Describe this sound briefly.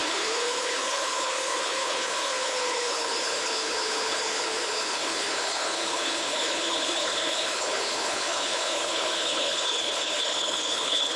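Corded electric chainsaw running and cutting into a block of log, its motor whine sagging and wavering in pitch as the chain bites.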